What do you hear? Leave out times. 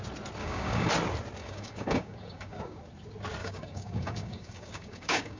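Pigeons cooing in the background, with a few sharp knocks and clatters of things being handled and taken out of a car.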